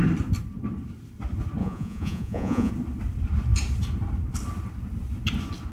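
Low rumble with scattered knocks and clicks: handling and movement noise picked up by a podium microphone.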